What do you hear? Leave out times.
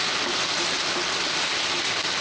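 Sliced onions sizzling in hot oil in a kadai, with a steady hiss. They are stirred with a wooden spatula that gives a few faint scrapes and clicks against the pan.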